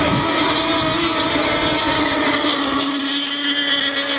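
Radio-controlled racing hydroplane running flat out, its motor giving a steady high-pitched buzz; the low rumble under it drops away about three seconds in.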